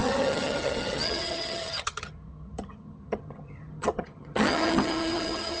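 Cordless drill-driver backing screws out of plywood: two runs of about two seconds each, the motor whine rising as it spins up and then holding steady. A few sharp clicks fall in the pause between the runs.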